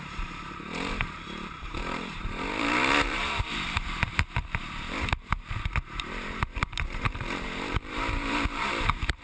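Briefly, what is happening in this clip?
Honda CRF250R four-stroke single-cylinder dirt bike engine at full riding load, its pitch rising and falling again and again as the rider accelerates, shifts and backs off over the jumps. Frequent short knocks and rattles from the bumps run through it.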